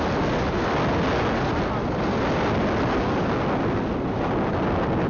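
Loud, steady wind rush buffeting the microphone, mixed with the engine and road noise of a moving vehicle; it dips briefly near the end.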